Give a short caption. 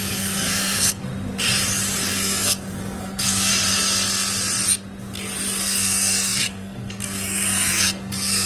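Electric motor spinning a sanding drum with a steady hum, while a wooden spoon is pressed against the drum and lifted off again and again.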